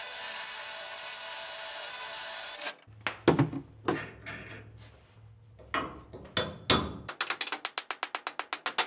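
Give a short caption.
Power drill boring holes into a concrete floor for anchor bolts, in two spells of steady drilling. Between them come knocks as the anchors are set and long runs of rapid, even clicking, like a ratchet wrench tightening the anchor nuts.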